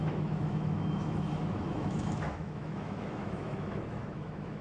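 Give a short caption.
Steady hum inside the cabin of a Mitsubishi Crystal Mover rubber-tyred automated people mover.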